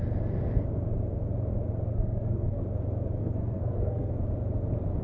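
Honda CB500F's parallel-twin engine running steadily while riding, mixed with a low, even rumble of wind and road noise.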